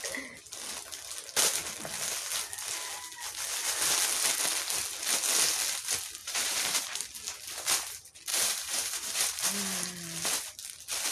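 Plastic packaging rustling and crinkling as a plastic courier pouch is opened and an item in clear plastic wrap is pulled out and handled.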